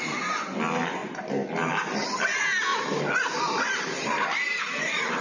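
Pigs squealing and grunting, many short cries overlapping without a break.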